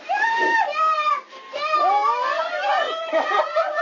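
High-pitched laughter and excited voices, in two stretches with a short break about one and a half seconds in.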